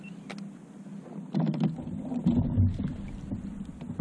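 Irregular knocks and thumps on a plastic kayak's hull, starting about one and a half seconds in.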